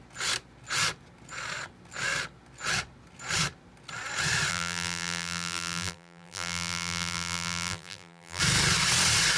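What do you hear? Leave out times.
Cordless drill with a 3/8-inch twist bit boring holes in plywood.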